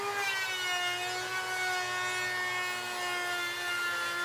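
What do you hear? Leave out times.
Power tool motor whining steadily through woodworking on a curved wooden staff.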